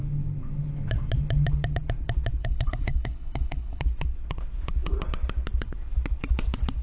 Soundscapes > Other
Water bottle filling up noise
I tried to make a water bottle sound using two plastic knives recorded using a condenser microphone
improvised, plasticknives, Waterbottle